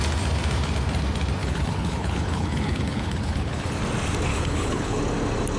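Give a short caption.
Transit bus engines running in street traffic as a low-floor city bus approaches and passes close by, a steady whine joining the engine rumble as it nears.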